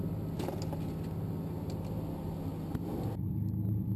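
A boat's engine droning steadily, with a few light clicks over it. About three and a half seconds in, the sound changes abruptly to a lower, duller engine hum.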